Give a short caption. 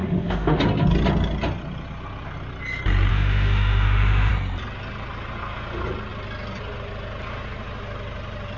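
John Deere tractor engine running while its front-end loader bucket dumps log rounds and slab offcuts, the wood knocking and thudding as it tumbles out.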